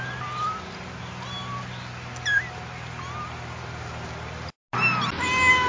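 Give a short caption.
Kittens mewing, a few short high mews scattered here and there.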